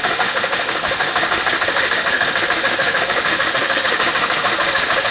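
Small outrigger fishing boat's engine running steadily, with a rapid, even beat.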